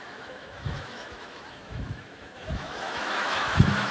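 Audience laughter in a large hall, swelling over the last second or two. A few short, low thumps sound during the laughter.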